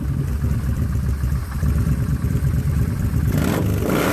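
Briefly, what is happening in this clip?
Yamaha Bolt's air-cooled V-twin running through an XB08 Extremeblaster polished stainless slip-on shorty glass-pack exhaust.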